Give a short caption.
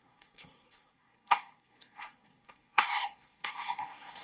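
Fingers mixing and scooping rice on a stainless steel plate, making irregular clinks and short scrapes against the metal.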